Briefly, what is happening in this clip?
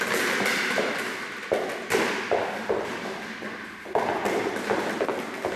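Footsteps and a rubber ball dropped on a carpeted floor, bouncing and rolling, with several sharp thuds among a steady scuffing noise.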